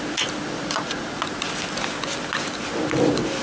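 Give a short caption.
Screwdriver working the float-bowl screws of a hand-held moped carburettor.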